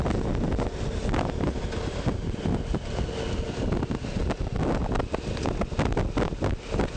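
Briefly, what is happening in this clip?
Heavy wind buffeting on a dragster's onboard microphone as the car coasts and slows with its parachutes out.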